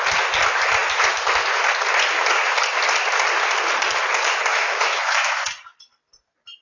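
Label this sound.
applause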